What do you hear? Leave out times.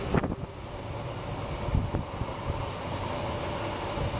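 A train running on rails: a steady rumble with a constant whine, and a few sharp clicks.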